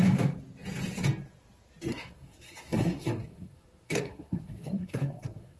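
A series of rustling, scraping handling noises with light knocks, about one a second, as a person moves about and shifts gear.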